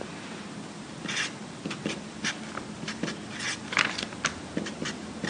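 Felt-tip marker writing on a pad of lined paper: faint, short scratchy strokes, starting about a second in and coming in irregular bursts.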